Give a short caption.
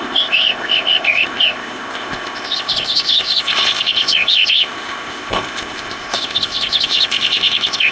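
Frogs calling.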